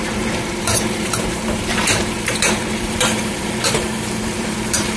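Mushrooms, artichoke hearts and chicken sizzling in a stainless sauté pan with reducing white wine, while a utensil is pushed through them, giving irregular taps and scrapes against the pan about every half second to a second.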